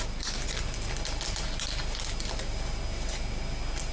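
Light crinkling and small sharp clicks as fingers handle a small accessory from an HDD caddy kit, busiest in the first two and a half seconds and with one faint click near the end.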